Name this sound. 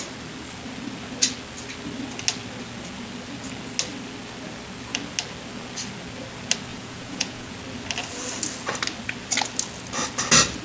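nail tool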